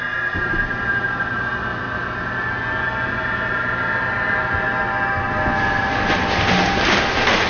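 Horror-film score: a sustained drone of several held tones over a steady low hum, slowly getting louder. A run of sharp knocks comes in near the end.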